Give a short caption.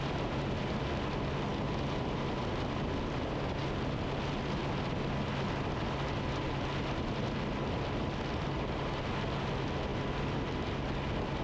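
Triumph Tiger 1200's three-cylinder engine running steadily at road speed under heavy wind rush on the microphone.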